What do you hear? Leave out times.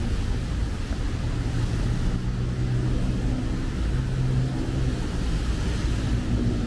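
Rain and road traffic on a wet city street: an even hiss of rain and tyres over a heavy low rumble.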